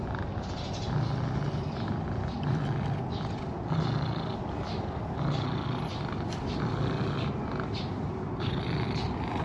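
Cream-coloured cat purring steadily as its chin is scratched, the purr swelling and easing with each breath, about every one and a half seconds.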